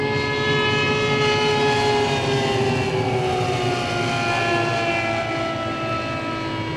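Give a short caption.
Scale model Speed Canard's fuel-burning engine and propeller droning in flight as the model passes overhead.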